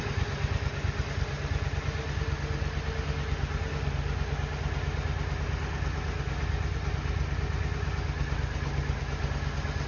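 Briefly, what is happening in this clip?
Triumph America's parallel-twin engine idling steadily.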